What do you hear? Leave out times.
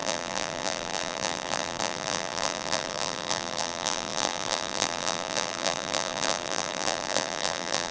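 Meccano model of a Corliss steam engine running, its metal flywheel, crank and valve linkages turning with a steady, rapid ticking clatter.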